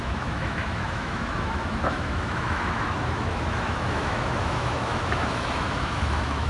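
Steady road traffic noise: cars driving past on a multi-lane road, swelling as one passes about three seconds in.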